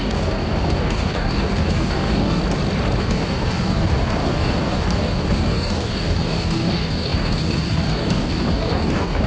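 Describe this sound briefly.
Motorcycle engine running at speed under heavy wind rush on the microphone, at a steady loudness throughout.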